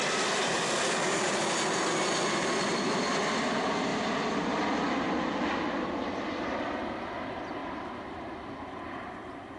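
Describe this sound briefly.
Airbus A340-311's four CFM56 turbofan engines at takeoff climb thrust as the jet passes overhead: loud jet engine noise whose tones slide lower.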